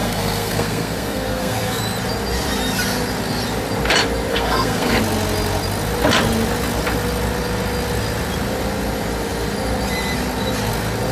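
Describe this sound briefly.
Compact crawler excavator's diesel engine and hydraulics running steadily, the pitch dipping and recovering as the arm works under load while it mixes mortar. Sharp metal clanks come several times, spread through the stretch, as the bucket strikes the steel mixing tray.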